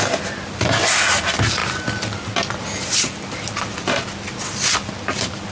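Tarot cards being handled and slid across a wooden tabletop: a few soft brushing and tapping sounds, the loudest about half a second in.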